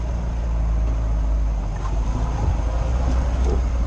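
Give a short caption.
Lada Niva's engine running under load while driving off-road, heard from inside the cabin, its pitch rising and falling a little with the throttle. There are a few short knocks along the way.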